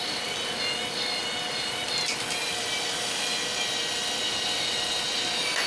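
Small electric gear motors of a scale-model Talos missile launcher running as the automatic loader pushes missiles onto the launcher rails: a steady whine of several tones. Its pitch changes with a click about two seconds in, and a few more clicks come near the end.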